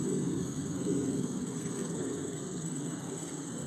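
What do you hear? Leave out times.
A steady high-pitched insect chorus, like crickets, running over a low wavering hum that swells and fades.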